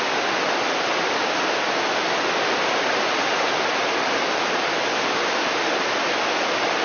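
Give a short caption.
Mountain stream rushing: a steady, even wash of water noise.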